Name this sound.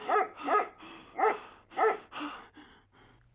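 dog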